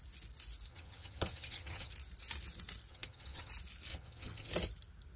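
Tangled costume jewelry, plated-metal chains and pieces, clinking and jingling lightly as it is handled, a string of small clicks that stops about four and a half seconds in.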